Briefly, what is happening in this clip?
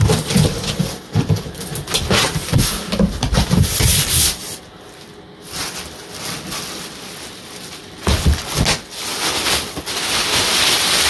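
Rustling and crinkling of the plastic bag and foam sheet wrapped around a telescope tube as it is handled.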